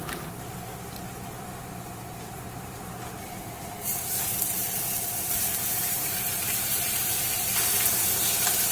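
Food sizzling in a frying pan over a steady low hum; the sizzle gets louder and hissier about three and a half seconds in.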